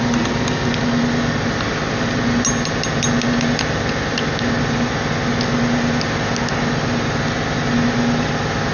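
Steady mechanical hum of running machinery, with a low tone pulsing on and off about once a second. A quick run of light clicks comes about two and a half to three and a half seconds in, and a few single clicks follow later.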